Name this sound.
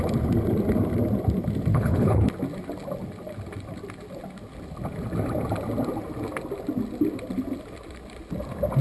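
scuba bubbles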